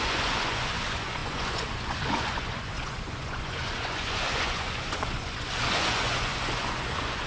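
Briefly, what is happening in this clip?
Small waves washing up on a sandy shore.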